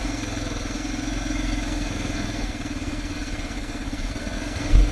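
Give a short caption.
Yamaha TT-R230's single-cylinder four-stroke engine running steadily while the bike is ridden along the trail.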